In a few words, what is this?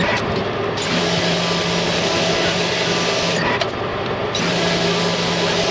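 shop machinery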